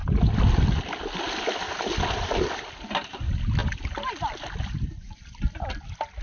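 Shallow water splashing and sloshing in uneven surges as someone wades through a flooded, weedy field, with scattered small splashes and clicks.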